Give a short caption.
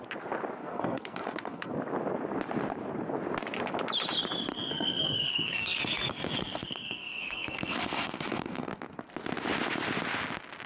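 Professional fireworks display going off continuously: rapid bangs and crackling of aerial shells.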